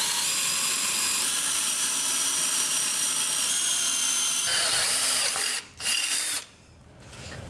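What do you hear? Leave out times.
Cordless drill running at speed with a high whine as its bit bores a hole through the side of a metal scooter deck.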